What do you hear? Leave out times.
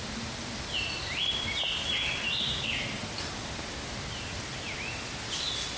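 A songbird singing faintly in woodland.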